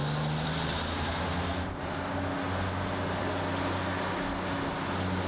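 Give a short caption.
A Dutch DE II diesel multiple unit on the move.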